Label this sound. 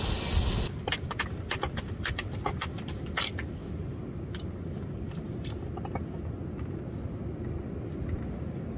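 frying oil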